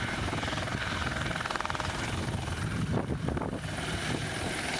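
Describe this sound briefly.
Eurocopter EC120 Colibri helicopter hovering close to the ground and slowly turning in place, its rotor and turbine running steadily and loudly.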